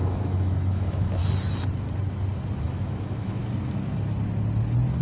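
Road traffic: cars driving over the railroad crossing with a steady low engine and tyre hum. In the second half a car's engine tone comes in close as it passes.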